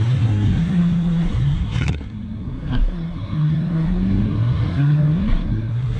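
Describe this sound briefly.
2018 Sea-Doo RXT-X 300 personal watercraft's supercharged three-cylinder Rotax engine, fitted with a Riva Racing free-flow exhaust, running at speed on the ocean.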